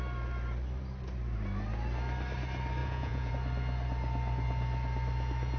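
Diesel engine of heavy earthmoving machinery running steadily under work. About a second and a half in the note dips briefly, then a higher whine rises and holds.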